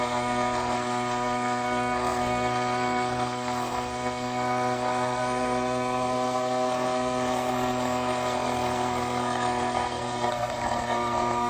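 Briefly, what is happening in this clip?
An 80cc two-stroke bicycle engine running hard through a newly fitted aftermarket exhaust, very loud, with a steady high-revving buzz at cruising speed.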